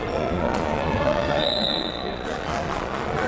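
Many people talking indistinctly in a large, echoing gymnasium, with a few thumps and a brief high squeak about one and a half seconds in.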